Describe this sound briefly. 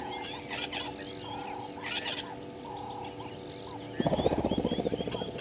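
African bush at dusk: a chorus of frogs and birds.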